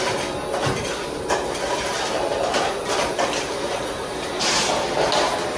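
Toy Dyson Ball upright vacuum cleaner with working suction, its small motor running with a steady whirring hiss as it is pushed over carpet, with a few light plastic clicks and rattles.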